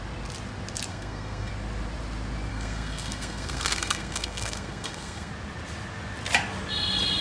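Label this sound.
spatula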